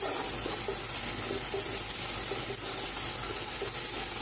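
Masala paste frying in oil in a metal kadai: a steady sizzle, with the light scrape of a metal spoon stirring it. The sizzle stops abruptly near the end.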